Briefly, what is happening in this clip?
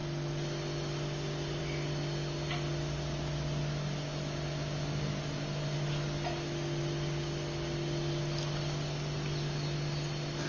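A steady low hum made of a few even tones, like a running motor or electrical hum, over faint hiss, with a few faint ticks.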